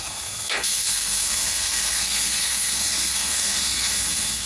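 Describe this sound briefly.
Vegetables sizzling in a hot steel pan over a wood fire as they are tossed, a steady hiss broken by two sharp knocks of the pan.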